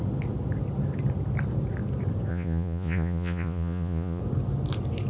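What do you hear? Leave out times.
Tabby cat chewing dry kibble: faint, scattered crunches.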